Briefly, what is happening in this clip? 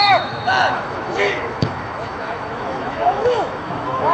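Players and coaches shouting on an outdoor football pitch, with thuds of the ball being kicked.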